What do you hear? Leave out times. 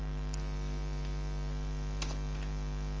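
Steady electrical mains hum with its even overtones, picked up on the recording, with a few faint clicks.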